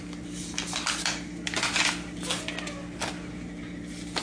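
Sealed plastic-and-paper peel packs of butterfly needles rustling and crinkling as they are handled, in a handful of short, scattered crackles and taps. A faint steady low hum runs underneath.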